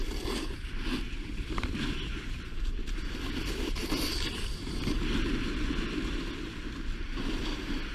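Snowboard sliding and carving over groomed snow, a steady scraping hiss, with wind rushing over the microphone at speed.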